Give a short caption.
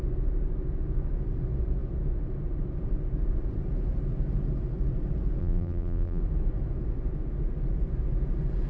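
Car being driven: a steady low rumble of engine and road noise that holds an even level throughout.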